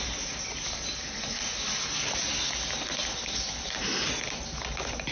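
Small clear plastic bag crinkling and rustling in the fingers as it is picked at and worked open, with small clicks and a louder rustle about three and a half seconds in, over a steady faint hiss.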